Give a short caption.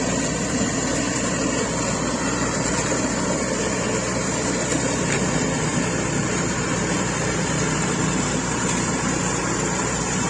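Scag Turf Tiger zero-turn mower's Caterpillar diesel engine running steadily under load with the cutting deck engaged, mowing tall grass.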